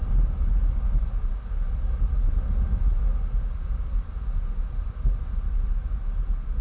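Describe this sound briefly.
Loud, gusty low rumble of wind buffeting an outdoor nest-camera microphone, rising and falling continuously.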